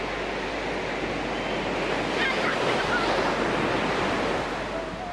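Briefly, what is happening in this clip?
Sea surf breaking and washing up a sandy beach.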